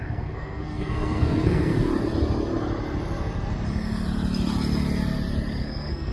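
Small motor scooter engines: the ridden motorbike running, with wind rumble on the microphone, and other scooters passing close by, swelling louder about one and a half seconds in and again about four seconds in.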